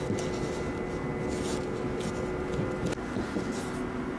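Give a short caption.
Soft rubbing and a few light taps of hands shaping soft churro dough on a wooden cutting board, over a steady electrical hum.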